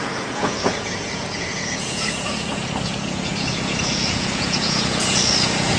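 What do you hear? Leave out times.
Road traffic passing close by.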